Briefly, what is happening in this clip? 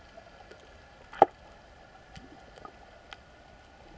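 Underwater sound picked up by a camera below the surface during a freedive: a faint, muffled hush with scattered clicks and knocks.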